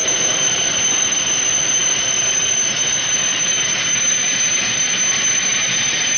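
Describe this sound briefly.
E7/W7 series Shinkansen train arriving at the platform and slowing to a stop: a loud, steady rush of running noise with a steady high-pitched whine over it.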